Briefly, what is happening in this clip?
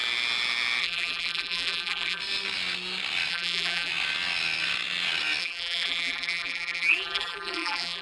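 Dremel Model 285 rotary tool spinning a 1/2-inch 60-grit sanding band on its drum, sanding paint off a metal hinge.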